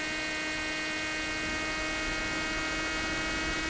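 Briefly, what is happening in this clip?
Model aircraft's motor and propeller heard from the onboard camera.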